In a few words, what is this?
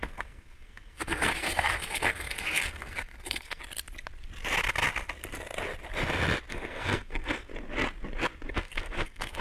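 crushed ice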